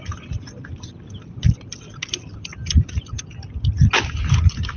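Scattered light clicks and ticks at an irregular pace, with a few soft dull thumps about two, three and four seconds in.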